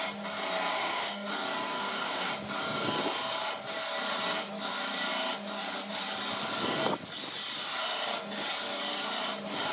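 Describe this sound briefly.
Wood lathe running while a hand-held turning chisel cuts a spinning wooden vase blank: a steady scraping rasp over the lathe's hum.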